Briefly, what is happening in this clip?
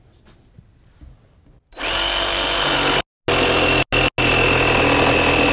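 A sharp click as the blade is locked into the jigsaw's tool-free blade clamp.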